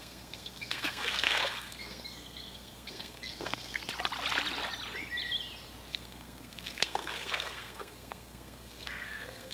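Handfuls of groundbait thrown into a lake and splashing into the water, four times a few seconds apart, with small birds chirping.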